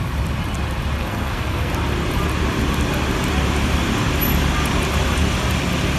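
Steady low rumble of road traffic, with no distinct sounds standing out.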